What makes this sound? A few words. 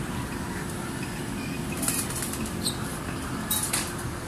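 outdoor ambience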